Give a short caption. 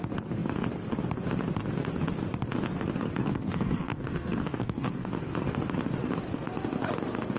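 Aerial fireworks bursting and crackling in quick succession.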